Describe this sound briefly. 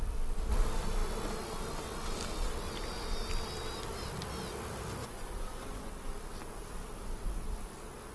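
Honeybees buzzing on an open hive frame.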